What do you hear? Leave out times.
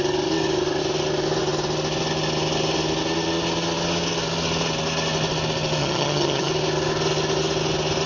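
Yamaha Blaster's 200cc single-cylinder two-stroke engine, with an aftermarket full exhaust, running under way at fairly steady revs.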